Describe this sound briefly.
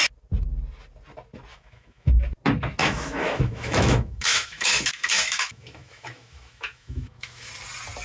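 Knocks and thuds of shelf parts being handled and fitted.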